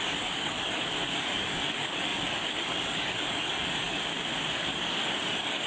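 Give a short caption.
Waterfall and fast-flowing stream water rushing over rocks: a loud, steady rush.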